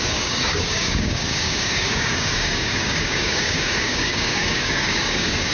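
Steam-hauled train with an HG 3/4 locomotive running, heard from an open passenger carriage: a steady rumble and hiss of the moving train on the rails, with one brief louder clatter about a second in.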